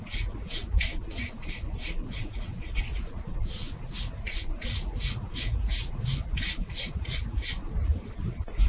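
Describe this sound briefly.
Toothbrush bristles scrubbing a small circuit board.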